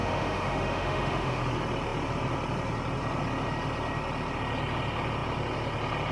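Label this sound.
snowmobile engine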